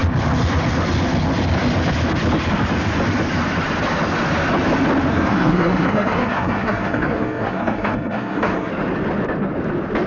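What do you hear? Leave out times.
Steam locomotives of a double-headed train pass close by, a dense steady rush of running noise with scattered clicks of wheels over rail joints.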